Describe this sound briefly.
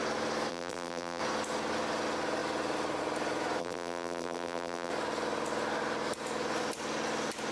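A small engine runs with a steady drone and hum throughout.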